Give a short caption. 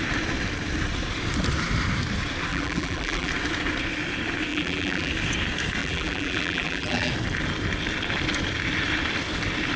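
Steady rush of wind over the microphone and tyre rumble on a dirt trail, with scattered clicks and rattles from a Diamondback Mission 2 mountain bike descending at speed.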